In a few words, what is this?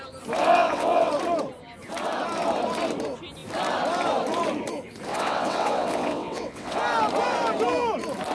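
crowd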